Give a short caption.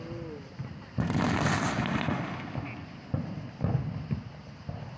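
Aerial fireworks shells bursting: a string of sharp booms at uneven intervals.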